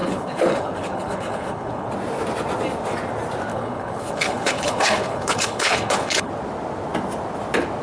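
Hands working parts in a car's engine bay make scattered short clicks and taps, with a quick cluster of them in the middle.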